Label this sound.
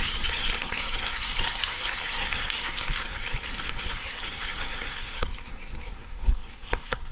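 frying meat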